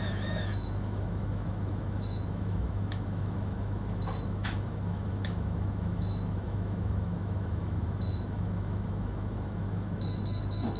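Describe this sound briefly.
Automatic rotating hair curler working a lock of hair: a click and a brief warbling whir as it winds the hair in.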